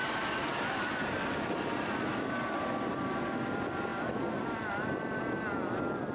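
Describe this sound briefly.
Jet airliner engines running loud.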